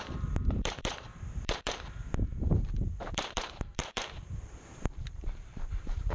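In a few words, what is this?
pistol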